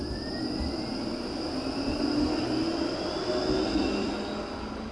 Sound effects > Vehicles
A tram leaving in Tampere, Finland. Recorded with OnePlus Nord 4.
tram, transportation, vehicle